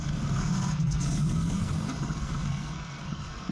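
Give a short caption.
A steady low background rumble that swells and fades several times, with a scattered handful of small sharp clicks and taps from a pry tool and plastic phone parts being handled.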